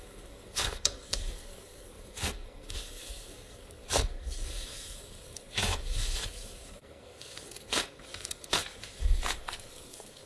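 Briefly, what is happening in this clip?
Slime being squeezed, kneaded and stretched by hand: wet squishing with frequent irregular sharp pops and crackles.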